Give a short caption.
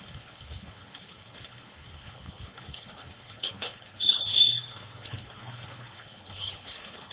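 A batter fritter sizzling in hot oil in a steel karahi, a steady hiss that slowly fades.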